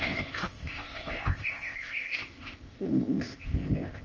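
Two dogs, a Moscow watchdog x American Staffordshire terrier mix and a French bulldog, play-fighting and making short vocal noises. There is a higher, wavering whine about one and a half seconds in, and lower, rougher sounds near the end.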